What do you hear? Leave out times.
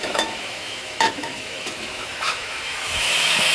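Clattering knocks of a metal tray of kebab skewers being handled.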